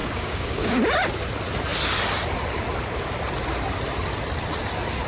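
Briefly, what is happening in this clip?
Shallow creek water running steadily over rocks.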